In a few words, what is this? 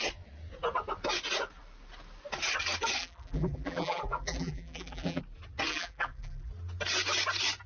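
shovel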